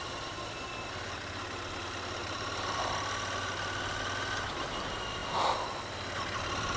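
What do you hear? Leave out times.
Motorcycle engine running while riding along a winding road, its pitch rising and falling with the throttle. Late on, the engine pitch climbs sharply in a quick rev, the loudest moment.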